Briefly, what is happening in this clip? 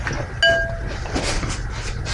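A paintbrush clinking against hard painting gear at the palette.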